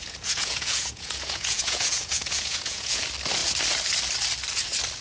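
A brush scrubbing over fresh cement packed between the stones of a wall, in repeated, irregular scratchy strokes, tidying the rough mortar joints.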